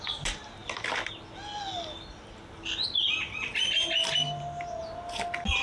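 Birds chirping in short calls, with a few sharp clicks and knocks as a whole raw chicken is handled and cut on a bonti blade.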